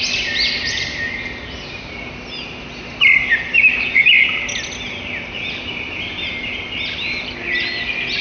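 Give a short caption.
Birds chirping and singing in several bursts of quick, repeated high notes, with quieter gaps between, over a faint steady low hum.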